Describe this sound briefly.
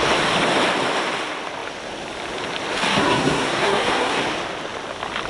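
Small waves breaking and washing over a pebble beach.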